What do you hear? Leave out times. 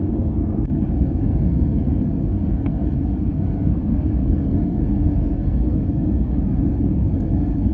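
Airbus A320 heard from inside the cabin on final approach: a steady low rumble of engines and airflow.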